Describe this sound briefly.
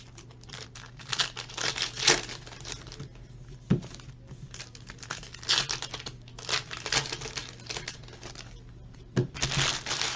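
Trading-card pack wrappers crinkling and tearing in irregular bursts as baseball card packs are opened by hand and the cards handled, with a few sharp taps.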